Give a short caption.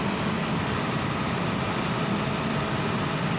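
International DT466 7.6-litre inline-six turbo diesel idling steadily in a bucket truck.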